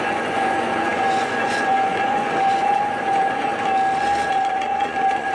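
Metal lathe parting off a spinning workpiece with a hand-ground cobalt parting tool: a steady high tone over the continuous hiss of the cut as the blade feeds in and the chip curls off.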